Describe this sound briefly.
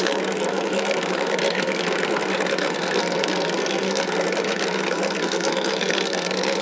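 Pro Nitrous drag motorcycle engine idling steadily while staged at the starting line, holding one even pitch with no revving until just before launch.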